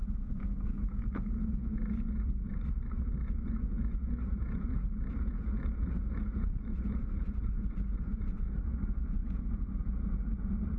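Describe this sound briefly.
Steady rush of wind buffeting a bike-mounted GoPro on a fast road descent, with a deep rumble from the tyres and frame on the tarmac. Small ticks and knocks come through here and there.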